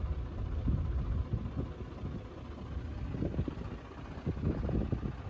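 John Deere 5405 tractor's diesel engine running steadily under load while driving a heavy rotavator through soil, with the rotor churning the ground. A few short knocks come in the second half.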